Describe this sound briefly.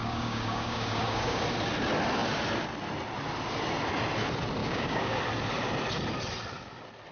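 EF210 electric locomotive and its long string of container wagons passing close by.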